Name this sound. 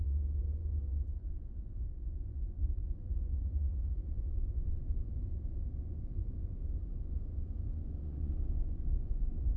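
vehicle engine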